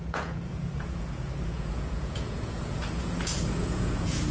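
Metal hammers being handled and set down, a handful of short sharp knocks and clinks, over a steady low rumble.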